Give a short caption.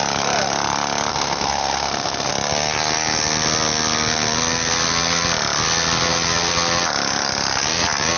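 Small grass-cutter engine fitted to a home-built motorised bicycle, running continuously under way with its pitch wavering as the throttle changes.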